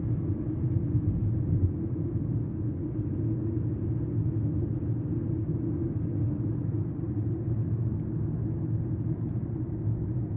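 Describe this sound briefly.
Steady road noise inside a moving car's cabin: a low drone of tyres and engine that stays even.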